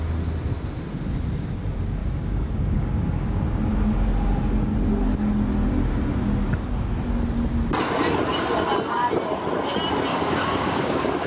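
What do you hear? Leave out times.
Outdoor traffic and engine noise with a steady low rumble and people talking in the background. The mix changes abruptly several times.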